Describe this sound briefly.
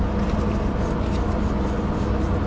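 A steady machine hum.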